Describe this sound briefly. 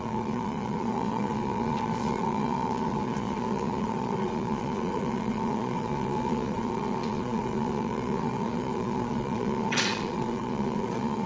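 Ankarsrum Original stand mixer running steadily under the load of a quadruple batch of bread dough, its motor giving a steady hum as the bowl turns and the roller kneads.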